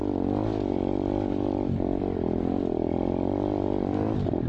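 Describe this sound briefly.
KXD 125cc pit bike's four-stroke single-cylinder engine under way, revving up and dropping back again and again as the throttle is worked and gears change.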